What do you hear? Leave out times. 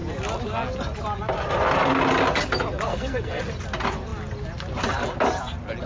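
Spectators chattering in a crowd.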